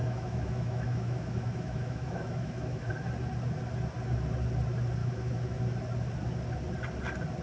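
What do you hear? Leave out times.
Steady low background hum, with a few faint ticks scattered through it.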